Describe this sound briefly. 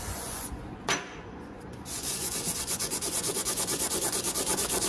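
Sandpaper rubbed by hand over a forged steel shuriken in rapid back-and-forth strokes, polishing the blades; it pauses briefly a few times.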